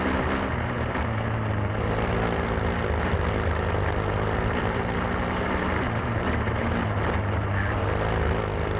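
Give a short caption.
Onboard sound of a grass racing kart's Lifan single-cylinder four-stroke engine at racing speed, its note rising and falling again and again as the driver accelerates out of turns and lifts for the next.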